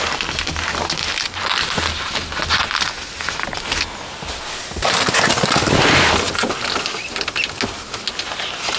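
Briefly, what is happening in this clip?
Someone handling things inside a small van: scattered clicks, knocks and rustling, some sharp.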